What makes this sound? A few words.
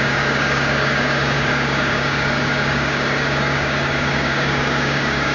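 flush machine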